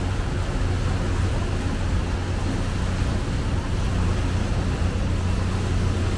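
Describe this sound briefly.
Small passenger ferry's engine running steadily, a constant low hum heard from on board.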